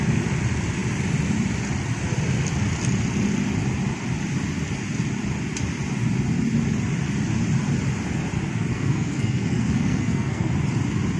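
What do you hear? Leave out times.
Dense traffic of many small motorcycle and scooter engines running as they stream past in a steady, continuous mass.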